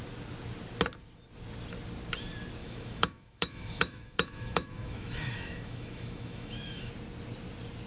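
Seven sharp hammer strikes on metal at the front wheel hub: single taps about one and two seconds in, then five quicker ones about every 0.4 s, a couple ringing briefly. Birds chirp in the background.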